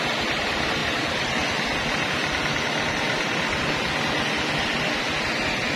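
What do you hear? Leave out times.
Homemade band sawmill running steadily without cutting, its blade and drive making an even hiss with a faint steady hum while a mahogany log is set on the carriage.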